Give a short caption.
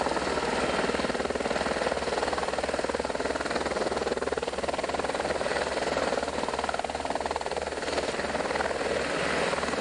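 Steady running noise of an AH-64 Apache attack helicopter in flight, an even rotor and turbine noise that holds unchanged throughout.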